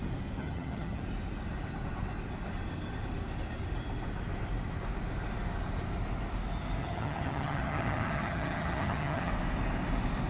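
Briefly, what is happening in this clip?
Double-stack intermodal well cars rolling past, a steady rumble of steel wheels on rail.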